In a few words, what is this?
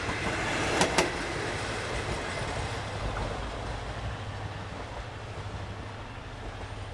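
train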